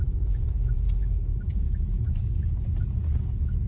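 A car driving, heard from inside the cabin: a steady low rumble.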